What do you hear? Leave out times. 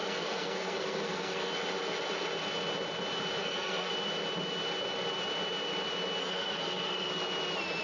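Electric drill turning a spot weld cutter bit into a steel car body panel, cutting out the spot welds. It runs in long steady stretches with a high whine that dips in pitch under load.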